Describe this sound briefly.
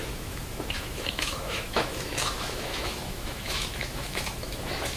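A person chewing food at close range, with irregular short, sharp mouth clicks and crunches.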